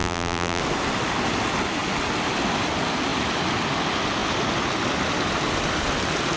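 Steady, loud rush of fast-flowing water.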